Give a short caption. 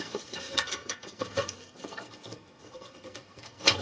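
A hand reaches into a gas water heater's sheet-metal combustion chamber while the safety device is being fitted, scraping, rattling and clicking against the metal parts.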